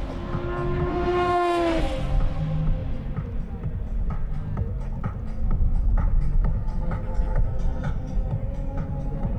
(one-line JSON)
{"title": "Towcester, UK - british motorcycle grand prix 2022 ... moto two ...", "date": "2022-08-06 10:55:00", "description": "british motorcycle grand prix 2022 ... moto two free practice three ... zoom h4n pro integral mics ... on mini tripod ... plus disco ...", "latitude": "52.08", "longitude": "-1.02", "altitude": "158", "timezone": "Europe/London"}